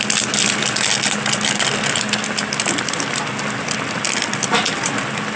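Chicken afritada in tomato sauce simmering in a wok: a dense run of small irregular pops and crackles over a low steady hum.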